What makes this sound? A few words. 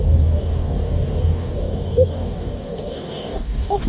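wind, chicken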